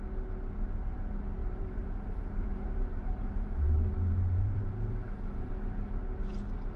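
City bus running, heard from inside: a steady low rumble with a hum that pulses about twice a second, the deep rumble swelling louder about halfway through.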